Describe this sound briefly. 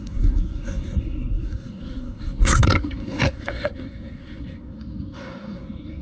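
Scattered clicks and scrapes of a spinning rod and reel being handled.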